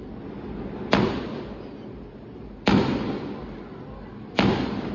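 Fireworks exploding: three loud booms about one and a half to two seconds apart, each trailing off in a long fading rumble.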